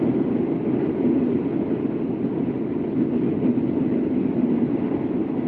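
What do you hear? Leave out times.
Passenger train running steadily at speed, heard from an open carriage window: a continuous loud rumble of wheels on the rails and rushing air.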